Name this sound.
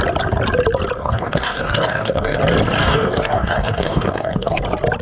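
water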